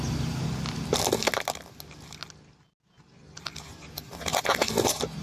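Car tyre rolling onto a cardboard gift box and crushing it: a quick burst of crackling and crunching about a second in, and a second, louder one about four and a half seconds in, with a brief hush between. A low car engine hum runs underneath at the start.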